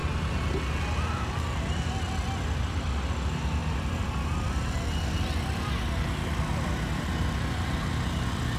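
Steady low rumble of big-rig diesel truck engines idling, with faint voices in the background.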